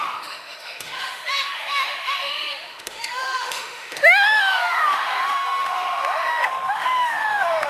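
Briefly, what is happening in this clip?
Volleyball players and spectators shouting and calling out in a reverberant gym, some calls drawn out, with a few sharp thuds of the ball being struck.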